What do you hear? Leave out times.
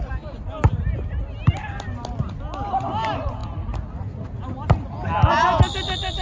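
Volleyball being played.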